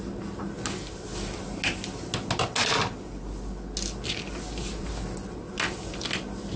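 Close hand-handling noise of a paper tissue and a small metal earphone plug: a few sharp clicks and rustles, the loudest a short cluster about two and a half seconds in, then two lighter clicks near the end.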